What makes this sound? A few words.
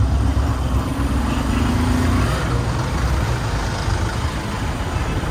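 traffic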